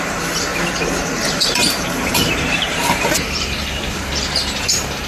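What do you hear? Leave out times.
Birds chirping on and off, with a few sharp taps and clinks from handling on a metal sheet.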